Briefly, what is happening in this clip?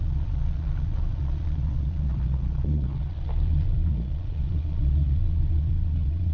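Camper van driving slowly, a steady low rumble of the vehicle in motion.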